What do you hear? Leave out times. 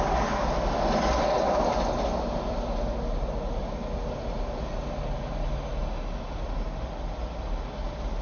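Road traffic.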